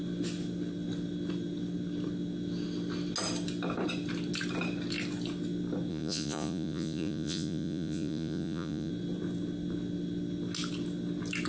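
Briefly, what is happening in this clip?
A person eating macaroni with chopsticks: quiet chewing, with scattered sharp clicks and knocks of chopsticks and crockery.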